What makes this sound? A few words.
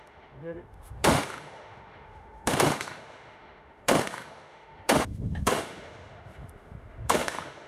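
rifle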